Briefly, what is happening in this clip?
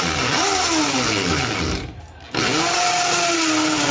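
Corded electric drill boring a hole: its motor whine sags in pitch as the bit bites under load and picks up again when the load eases.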